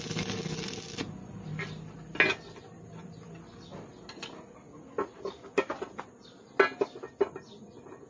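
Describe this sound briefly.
Stick (arc) welding on a steel pipe.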